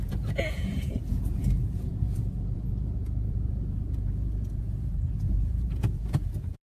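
Steady low rumble of a car's engine and tyres heard from inside the cabin while driving, with a few light clicks near the end and a brief dropout in the sound just before the end.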